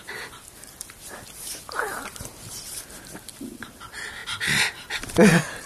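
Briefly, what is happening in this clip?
A jug (pug and Jack Russell cross) making play-fight noises: panting and snuffling.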